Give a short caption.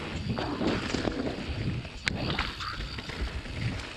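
Mountain bike descending a rough dirt trail, recorded by a GoPro on the bike: a steady rush of tyre noise and wind on the microphone, with frequent knocks and rattles as the bike goes over bumps and rocks.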